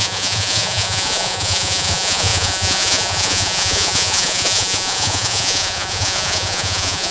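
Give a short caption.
Steady outdoor hiss, with a herd of black cattle milling close by in the grass.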